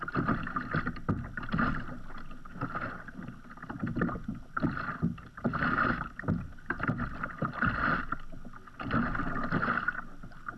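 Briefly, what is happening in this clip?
Small waves lapping against the hull of a floating kayak, heard close up from the bow.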